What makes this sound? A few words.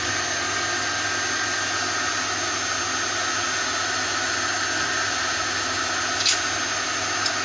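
room noise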